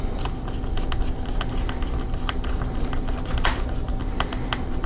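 Scattered light clicks and ticks of a small tri-wing screwdriver and fingers working a battery retaining screw into a MacBook Pro's case. One sharper click comes a little past halfway, over a faint steady hum.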